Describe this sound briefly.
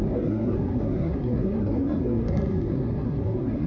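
Airbus A320neo's jet engines at takeoff thrust, heard from inside the cabin over the wing: a loud, steady rush with a faint whine, through the takeoff roll and lift-off.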